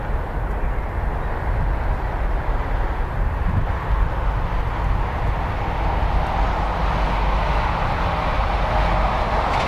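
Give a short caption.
Boeing 747-400 freighter's four jet engines at takeoff thrust during the takeoff roll: a loud, steady rumble with a deep low end.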